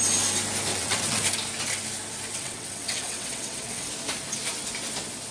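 Automatic coat hanger production line machinery running: steady hissing with frequent clicks over a low hum, the hum cutting out about one and a half seconds in.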